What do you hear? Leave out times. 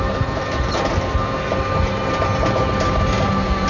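Riding inside a rickshaw on a town street: a steady low hum with a thin, constant high tone from the running vehicle, and light clicks and rattles from its body.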